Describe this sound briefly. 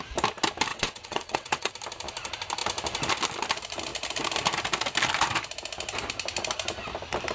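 Thin plastic packaging crinkling and crackling as a battery-operated toy soldier is unwrapped from its blister pack, over a rapid mechanical rattling clatter.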